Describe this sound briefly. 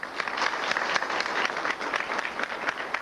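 Audience applauding: many hands clapping steadily at once.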